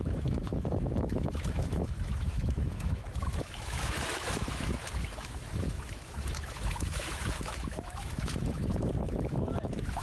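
Wind buffeting the microphone, with small waves lapping and splashing against shoreline rocks; the splashing is strongest about three and a half to five and a half seconds in.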